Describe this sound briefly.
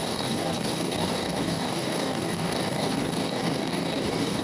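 Cabin noise of a CH-146 Griffon twin-turboshaft helicopter in steady flight: a constant high turbine whine over a low rotor and gearbox drone and rushing airflow, unchanging throughout.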